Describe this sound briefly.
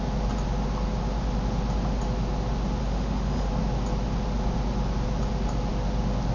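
Steady microphone hiss with a faint electrical hum, and a few scattered faint clicks from a computer mouse and keyboard.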